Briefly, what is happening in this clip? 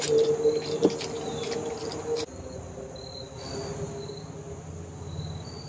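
Hard plastic action-figure parts being handled and fitted together.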